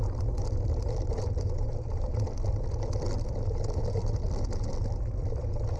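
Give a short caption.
Steady, continuous rumble of travel at about 20–30 km/h down a rocky gravel track, heavy in the low end with a high hiss over it.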